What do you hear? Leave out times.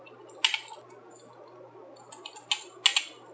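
Plastic clicks and clunks of an electric pressure cooker's lid being twisted open and lifted off.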